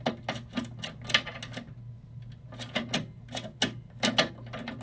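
Irregular sharp mechanical clicks and clacks, often several in quick succession, from the lid latch and key lock of a Durabox handgun safe being worked by hand. The latch catches badly, which the owner takes to be why the safe won't close properly.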